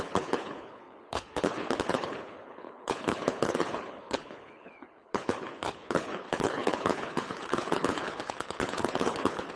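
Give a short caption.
Fireworks crackling and popping in a dense, rapid run of small bangs.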